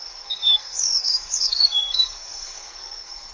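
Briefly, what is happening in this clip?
Eastern meadowlark singing.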